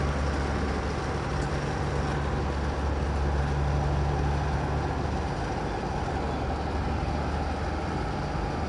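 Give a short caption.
Mercedes-Benz G-Class engine running steadily at low revs while the SUV crawls slowly up a steep steel ramp.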